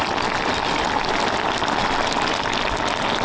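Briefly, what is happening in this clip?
Coconut-milk sauce simmering hard in a pan of steamed fish with mussels and clams: a steady, dense bubbling and sizzling.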